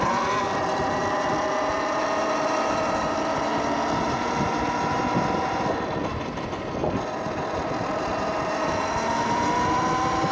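Talaria Sting TL4000 electric dirt bike riding along, its motor and drivetrain whining in several tones that sink slowly in pitch through the first half and climb again near the end, over steady wind rumble on the microphone.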